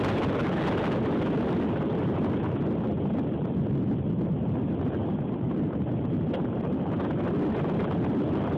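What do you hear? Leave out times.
Loud, steady wind rushing over the microphone of a camera on a bicycle speeding downhill.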